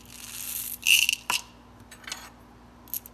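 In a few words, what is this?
candy pouring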